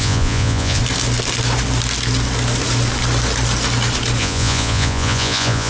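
Aluminium foil crinkling and crackling as foil-wrapped food packets are pulled open by gloved hands, in many short irregular crackles. A steady low hum runs underneath.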